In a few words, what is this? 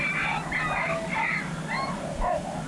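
coyote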